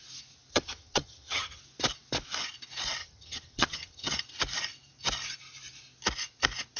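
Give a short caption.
A hand digging tool chopping and scraping into dry soil and roots around wild yam tubers.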